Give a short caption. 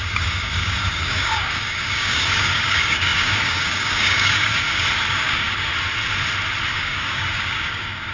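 Steady hissing scrape of skis or a board sliding fast over groomed snow, mixed with wind rumbling on the camera's microphone. The level swells and eases with the turns.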